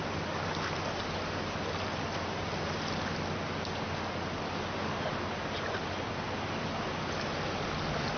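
Steady rushing outdoor noise of wind and small lake waves lapping, with a few faint clicks.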